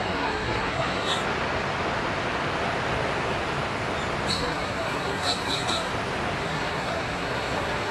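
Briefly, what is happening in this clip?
Senpiro Falls, a waterfall pouring down a granite cliff: a steady rush of falling water, with a few faint bird chirps now and then.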